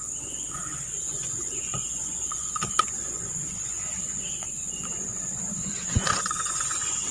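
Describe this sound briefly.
Steady high-pitched insect drone with scattered short bird calls. A few sharp clicks and knocks break through.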